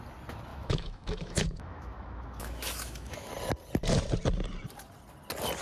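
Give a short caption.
Radio-controlled model van crashing and bouncing over a rough dirt track.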